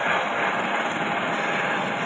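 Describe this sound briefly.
Airbus H130 helicopter running on the ground with its main rotor turning.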